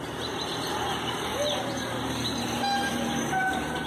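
Street traffic noise swelling louder, with a vehicle's reversing beeper sounding a repeated short beep, about every two-thirds of a second, in the last second or so.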